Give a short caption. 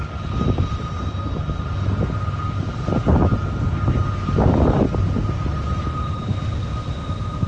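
Diesel-electric freight locomotives working hard up a steep grade, a steady heavy engine rumble that grows louder as they approach.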